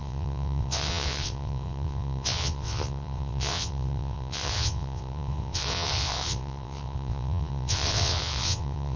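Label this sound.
spray gun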